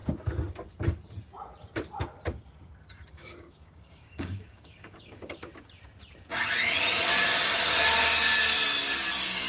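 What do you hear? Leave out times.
Scattered sharp knocks and small birds chirping.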